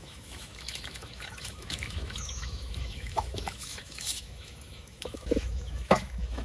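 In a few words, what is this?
water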